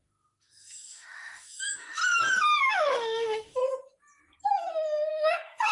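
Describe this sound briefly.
Six-month-old Indian native puppy crying in distress.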